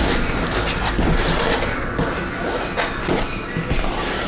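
Small cardboard boxes of Topps Clearly Authentic baseball cards being handled and set into stacks on a tabletop mat: several light taps and knocks, spaced irregularly about a second apart.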